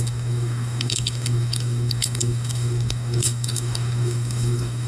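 Plastic Lego pieces clicking and tapping as they are picked up and handled: a few scattered sharp clicks, the loudest about three and a half seconds in, over a steady low hum.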